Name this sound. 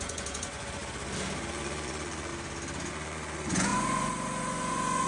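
engine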